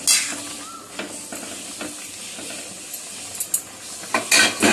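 A spoon stirring and scraping a simmering prawn curry in a metal kadai, with the curry sizzling steadily underneath. There is one sharp scrape about a third of a second in, and a louder run of scraping strokes near the end.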